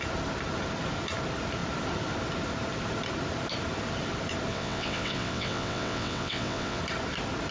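Steel credit-card multi-tool's screwdriver tip clicking against a cross-head screw as it turns the screw: about a dozen irregular sharp clicks, the loudest about a second in and near four seconds in, over a faint steady hum.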